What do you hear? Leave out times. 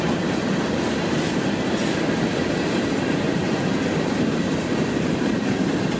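Freight cars (covered hoppers and boxcars) rolling past on steel wheels: a steady, unbroken rolling noise of wheels on rail that holds the same level throughout.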